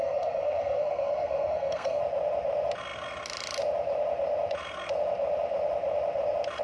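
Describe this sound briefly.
Huina radio-controlled toy excavator's electric motors and gearboxes whining steadily as the boom swings and the arm and bucket move. The whine stops and restarts many times with short gaps, with sharp gear clicks at many of the changes.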